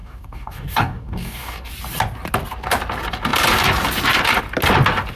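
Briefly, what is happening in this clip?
Self-adhesive architectural vinyl film being handled: its paper backing liner rustles and crinkles as it is peeled away, and the film is rubbed down by hand onto a drawer front.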